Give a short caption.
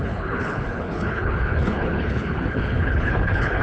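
Jet airliner coming in to land, its engines giving a rumble and a whine that grow steadily louder.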